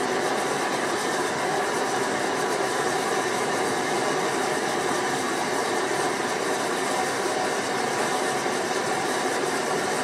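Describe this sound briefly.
Gas-fired melting furnace burner running with a steady, loud rushing noise while melting sterling silver.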